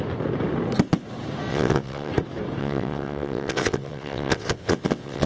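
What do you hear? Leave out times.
Aerial fireworks going off in quick succession: many sharp bangs and crackles.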